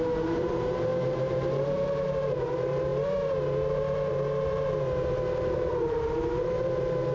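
Motors and propellers of a 7-inch iFlight Chimera7 Pro FPV quadcopter whining in flight, the pitch rising and falling with throttle and dipping briefly about two seconds in and again about five and a half seconds in, over a steady rush of air.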